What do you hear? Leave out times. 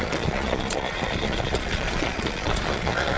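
Mountain bike rolling fast down a dirt trail: steady rushing tyre and ground noise with a low rumble, and now and then a sharp rattle or knock from the bike over bumps.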